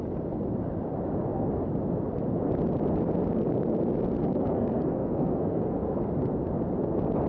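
Wind rushing over the microphone of a skier's point-of-view camera while skiing downhill, mixed with the skis sliding over snow; the rush grows louder about two and a half seconds in.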